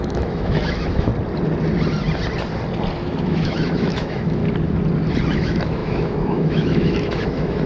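Steady wind and water noise at a rocky shoreline, with a faint steady low hum underneath.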